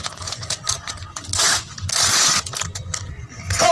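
Crinkling and rustling with small clicks as a light bulb is handled, with two louder crinkly bursts around the middle. A child's voice calls out briefly near the end.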